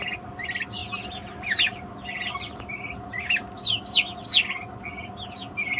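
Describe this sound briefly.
A flock of five-week-old turkey poults peeping: many short, high chirps, overlapping one after another, over a faint steady hum.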